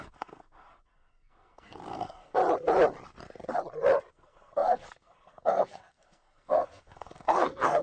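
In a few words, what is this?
bear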